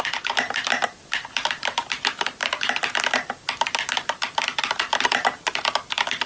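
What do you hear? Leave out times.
Fast typing on a Glorious GMMK Pro mechanical keyboard with lubed Glorious Panda tactile switches and SA-profile Oblivion V2 keycaps: a steady stream of key clacks, broken by a few short pauses.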